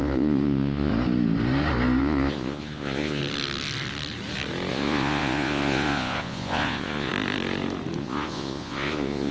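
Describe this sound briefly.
Motocross bikes revving hard and easing off, the engine pitch rising and falling with each burst of throttle.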